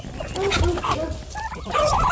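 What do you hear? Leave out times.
A flock of free-range chickens clucking and calling over one another.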